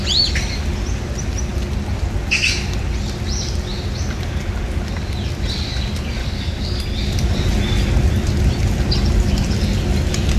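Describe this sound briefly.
Outdoor ambience of scattered bird chirps over a steady low rumble.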